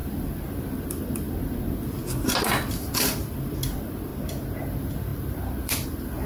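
A few light clicks and taps of small hand tools being handled, then one sharp snip near the end as side cutters cut through a craft wire end.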